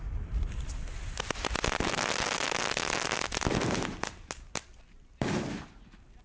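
A small firecracker chain (Knallkette) going off: a rapid, dense run of sharp cracks for about three seconds, thinning out to a few scattered pops.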